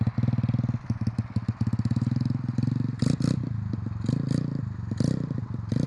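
125cc pit bike's single-cylinder four-stroke engine running steadily as the bike rides off across dirt, with short sharp crackles over it in the second half.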